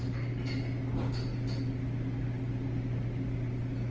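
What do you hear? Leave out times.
Steady electric hum of reef aquarium pumps, with a few faint clicks and taps over it.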